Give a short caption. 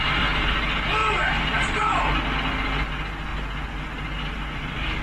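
Steady rumble and hiss like vehicles running in the background.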